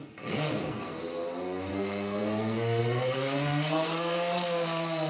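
A man imitating a motorbike engine with his voice into a microphone. Two short sputters near the start, then one long rev whose pitch climbs slowly and drops away near the end.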